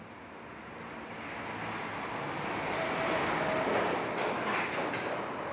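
A heavy vehicle passing close by: a broad, steady noise that swells over about four seconds and then eases slightly.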